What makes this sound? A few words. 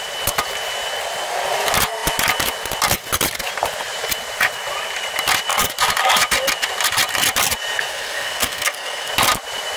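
gas torch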